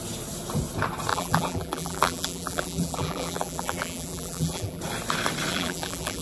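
Eating at the table: scattered small clicks and taps, most of them in the middle of the stretch, over a steady low background hiss.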